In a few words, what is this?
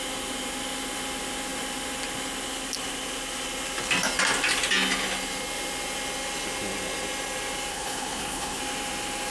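CNC lathe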